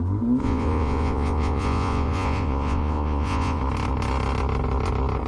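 Volkswagen Golf R's 2.0 TSI four-cylinder engine revved while stationary, heard at the tailpipes of its Akrapovic exhaust: the revs climb for about a second, are held high and steady, then cut off abruptly near the end as the throttle is released.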